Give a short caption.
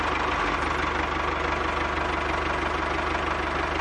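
Miniature DIY model tractor running steadily with a small engine-like drone, with a few short clicks along the way.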